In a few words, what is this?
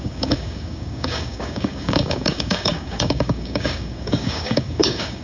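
dishes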